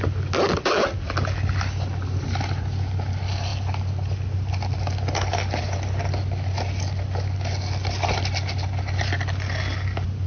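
A zipper on a plastic bow-shaped pouch is pulled open with a short two-part rasp about half a second in. Faint crinkling and light pattering follow as sequins and glitter are shaken out of it onto slime.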